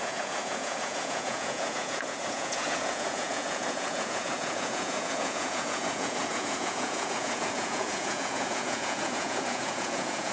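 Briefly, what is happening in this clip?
Steam paddle steamer Hjejlen passing: a steady rushing churn from its paddle wheels and steam engine, with a fast, even pulse, slowly fading as the ship draws away.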